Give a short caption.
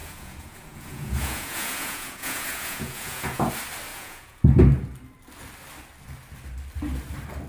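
Plastic wrapping crinkling and rustling as a boxed amplifier is pulled from its cardboard carton and unwrapped, with cardboard and foam packing scraping.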